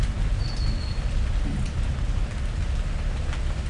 Berlin Bürknerstr., backyard window - thunderstorm approaching
26.05.2009, 14:00 thunderstorm approaching, wind rising, first raindrops falling.
Berlin, Germany, 26 May, 14:00